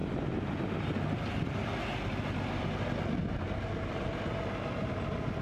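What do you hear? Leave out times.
Diesel engines of six-wheel Isuzu dump trucks running steadily at close range.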